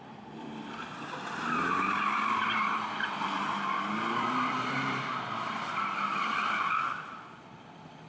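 Tyres of a 1974 Alfa Romeo GTV squealing as the car slides round in tight circles, with its twin-cam four-cylinder engine revving underneath. The squeal builds about half a second in, holds for some five seconds and stops abruptly near the end, leaving only the engine.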